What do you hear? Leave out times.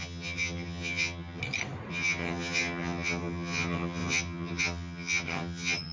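A new spark plug being screwed into a motorcycle engine's cylinder head and tightened with a 16 mm ring spanner: many light, irregular metal clicks and clinks of the spanner and plug against the head.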